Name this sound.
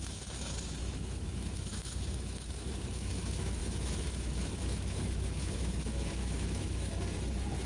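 welding arc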